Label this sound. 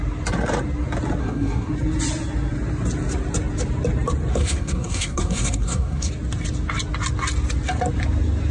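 mortar and pestle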